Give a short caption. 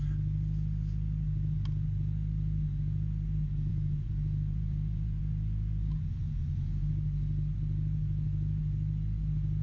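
1948 Chrysler Town & Country's straight-eight engine idling steadily at an even pitch, heard from inside the cabin. A few faint clicks come and go over it.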